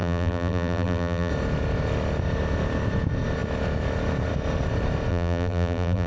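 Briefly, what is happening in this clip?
Yamaha Grizzly ATV engine running steadily at cruising speed, with a low wind rumble on the microphone.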